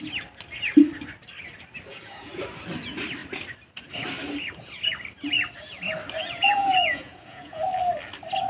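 Small birds chirping, with another bird calling a run of short, repeated low notes through the second half. Leaves rustle and click faintly as chillies are picked from the plant by hand.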